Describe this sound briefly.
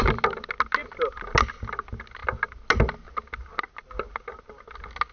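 Irregular sharp knocks and clatter with rustling through dry brush and twigs, from felling gear such as wedges being gathered up on the ground.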